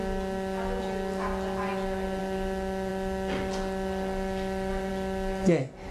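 Steady electrical mains hum in the audio system, a buzz with many evenly spaced overtones holding at one level, with a faint, distant voice underneath. Near the end the hum is briefly broken as a close voice comes in.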